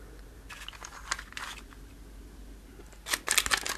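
Crinkly packaging being handled: a faint rustle, then loud dense crinkling starting about three seconds in.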